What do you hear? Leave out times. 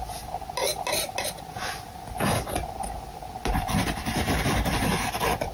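Metal painting knife scraping and tapping thick oil paint onto a stretched canvas: a run of faint short strokes.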